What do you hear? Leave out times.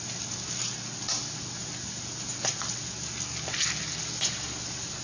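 Whole fresh cranberries simmering in water in a pan. A steady bubbling hiss runs under sharp pops as berries burst.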